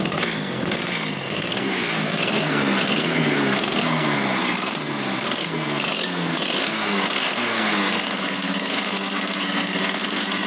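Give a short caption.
Comer K-80 80cc two-stroke kart engine running on the stand just after starting.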